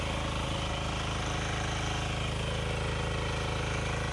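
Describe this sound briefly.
Walk-behind mini power tiller's small engine running steadily under load as its rotary tines churn the soil. The engine note stays even throughout.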